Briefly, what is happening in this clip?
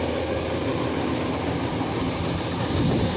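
Rice combine harvester running steadily while cutting rice, heard up close beside its cutting header: a continuous engine drone mixed with the clatter of the reel and cutting mechanism.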